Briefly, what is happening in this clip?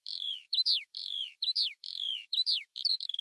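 Eurasian skylark singing: a long, unbroken stream of rapid, high chirps and trills.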